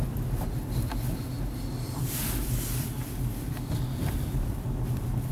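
Car moving slowly with a side window open: a steady low rumble of engine and road, with wind on the microphone.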